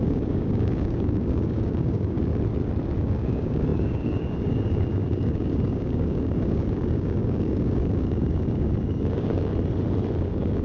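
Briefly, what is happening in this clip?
Steady, loud wind rush and buffeting on a wing-mounted camera of an electric ultralight plane during its final approach and landing roll.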